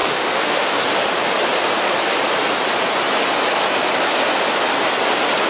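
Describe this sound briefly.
Leke Leke waterfall's tall streams plunging into their pool: a loud, steady rush of falling water that does not change.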